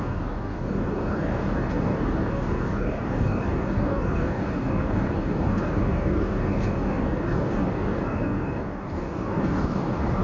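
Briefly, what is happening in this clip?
Steady cabin noise of a Boeing 787-9 airliner in flight: an even rush of airflow and engine drone.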